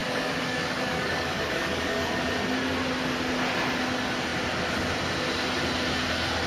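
Heavy demolition machinery running steadily: a continuous engine drone with a low hum under it and a slight swell about three and a half seconds in.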